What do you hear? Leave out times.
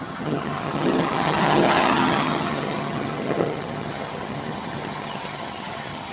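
Outdoor wind noise buffeting the microphone, mixed with a vehicle driving on the street.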